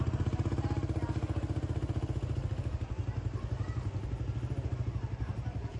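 Small motorcycle engine running at low speed close by, with a rapid, even putter.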